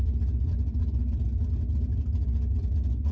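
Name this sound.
car engine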